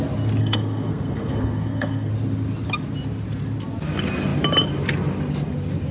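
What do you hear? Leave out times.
Scattered sharp metallic clinks over a steady low hum.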